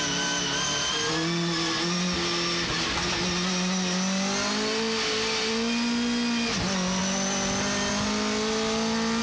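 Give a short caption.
Race pickup truck's Vauxhall XE four-cylinder engine, heard from inside the cabin, running hard at high revs. Its pitch falls and climbs again.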